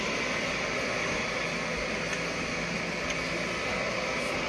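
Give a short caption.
Sumitomo crawler excavator's diesel engine running steadily under load as the excavator digs and moves earth.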